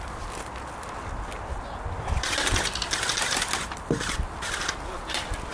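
Sharp clicks and knocks from an airsoft skirmish, over a low rumble. A quick cluster comes about two and a half seconds in, then a few single clicks.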